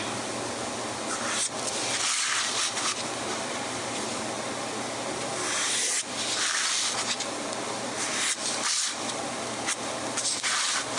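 Mabie Todd Swan 3220 fountain pen's 14-carat gold nib scratching across paper in calligraphy strokes: a hiss that swells and fades with each stroke, the longest about one and a half and five and a half seconds in.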